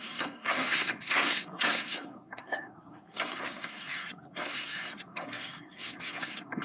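Paintbrush brushing paint onto poster paper in short, irregular strokes.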